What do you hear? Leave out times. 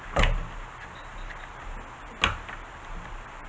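Pliers crimping a lump of lead ballast.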